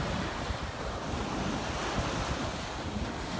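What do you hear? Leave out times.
Sea waves breaking and washing up a sandy beach, with wind buffeting the microphone.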